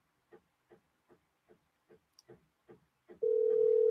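Studio telephone line being put through for an incoming on-air call: faint ticking about four times a second, then a steady single telephone tone for about a second near the end.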